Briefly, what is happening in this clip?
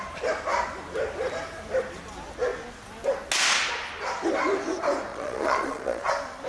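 Dogs barking and yelping over and over in short, rapid barks.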